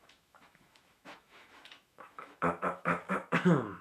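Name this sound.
voice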